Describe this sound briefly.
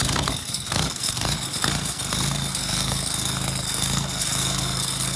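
Kubota D950 three-cylinder diesel engine in a Cushman golf cart, cold-started after glow-plug heating with a jump from jumper cables, its injection pump turned up for extra fuel.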